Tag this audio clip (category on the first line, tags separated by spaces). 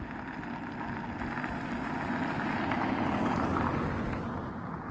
Sound effects > Vehicles
car studded-tires moderate-speed passing-by wet-road asphalt-road